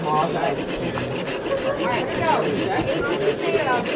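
Hand saw cutting through a dead tree branch in quick back-and-forth strokes: a steady rasp of the teeth through dry wood, with squeaky pitch glides as the blade moves.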